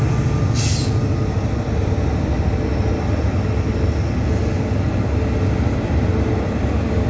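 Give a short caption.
Diesel-hauled passenger train of the State Railway of Thailand passing.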